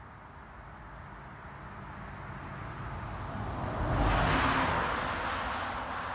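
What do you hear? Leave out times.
Road traffic passing close by at highway speed.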